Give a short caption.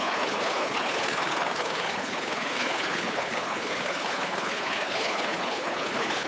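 CH-53E Super Stallion heavy-lift helicopters running on the ground: three-engine turbine whine and rotor noise, loud and steady.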